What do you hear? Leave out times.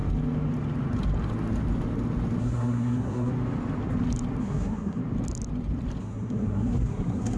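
Mk 3.5 VW Golf Cabriolet driving along at low speed: a steady engine hum with tyre and road noise underneath.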